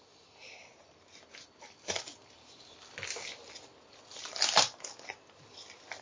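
Torn cardboard box being pulled open and plastic bags of coins being handled: irregular crinkling and rustling, with louder crackles about two seconds in and again near five seconds.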